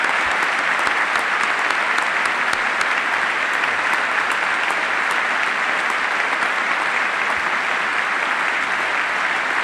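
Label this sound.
applause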